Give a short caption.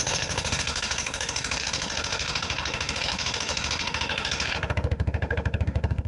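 Stationary engine, the kind that drives a farm water pump, running steadily with an even, fast beat, together with water gushing and splashing.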